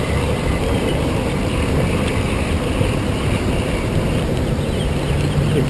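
Spinning reel being cranked to bring in a hooked sand bass, faint ticking over a steady low rumble of wind and water.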